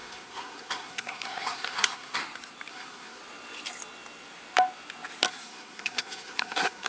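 Scattered light clicks, taps and rustles of hands handling the wiring and parts inside an open car amplifier, with one sharper click about five seconds in.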